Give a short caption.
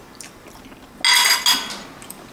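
Metal knife and fork clinking against a bowl while eating, a few sharp ringing clinks at a time.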